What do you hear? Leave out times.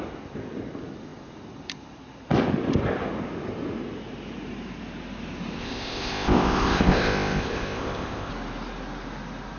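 Aerial fireworks bursting: sharp booms at irregular intervals, some in close pairs.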